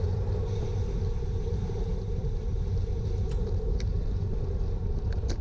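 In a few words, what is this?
wind noise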